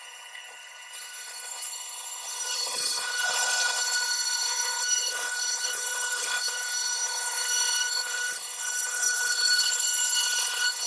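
Oscillating multi-tool with a round saw blade cutting a white backing plate, a steady whine of several fixed tones. The cutting grows louder about one and a half seconds in and stops near the end, followed by a few knocks.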